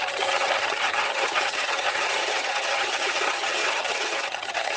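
Ball mill running: 2 kg of ceramic balls tumbling and clattering inside its 6-litre tank with three lifter blades, turned on the mill's rollers. A dense, steady, very noisy rattle.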